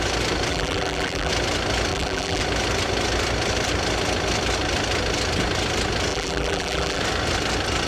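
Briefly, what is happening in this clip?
Two level-crossing warning bells ringing continuously with a fast, even clatter, warning of an approaching train.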